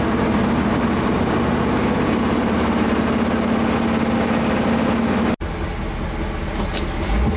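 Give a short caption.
Cammed 355 cubic-inch small-block Chevy V8 of a 1984 C10 pickup running at a steady cruise, heard from inside the cab.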